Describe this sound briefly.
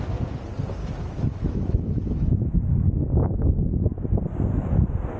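Small waves washing up onto a sand and pebble shoreline.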